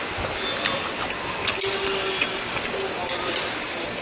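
Chopsticks clicking against a bowl while udon noodles are picked up: a few short sharp ticks, the loudest about halfway through, over a low background.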